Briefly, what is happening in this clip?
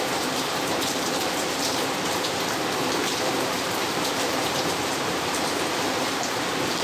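Steady rain falling on a paved garden yard and leaves, with many sharp drip ticks.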